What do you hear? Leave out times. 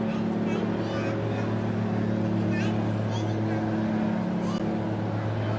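A steady low mechanical hum with a droning tone that holds constant throughout, with faint, indistinct voices and a few short high chirps over it.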